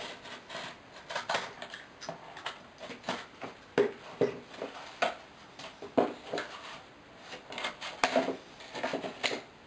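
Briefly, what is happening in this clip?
Scissors cutting through a cardboard box.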